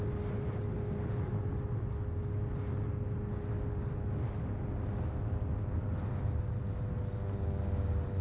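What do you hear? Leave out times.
Motorcycle engine running steadily at cruising speed, heard from on board the bike, with a single held engine note over a low rumble.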